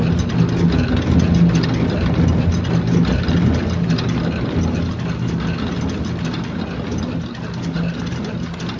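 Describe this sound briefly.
Antique Coffield electric washing machine running: a steady motor hum with dense, fast mechanical clatter over it.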